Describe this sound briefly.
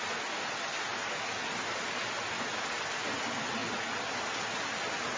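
Steady rain falling on leafy foliage, an even hiss.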